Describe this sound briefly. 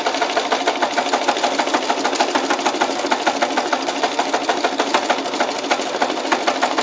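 A Bernina sewing machine free-motion stitching. After a few light clicks from handling the fabric.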